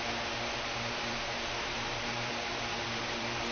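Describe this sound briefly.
Steady hiss with a low, even hum: workshop background noise, with no distinct event.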